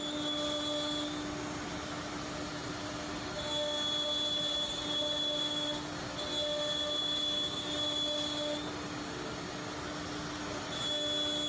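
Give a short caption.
SEMAC SM-1325A4 four-head CNC router's spindles running with a steady hum.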